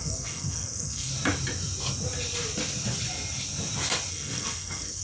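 Tools and metal ceiling-fan parts being handled on a workbench: four sharp clicks and taps spread a second or two apart, over a steady high hiss.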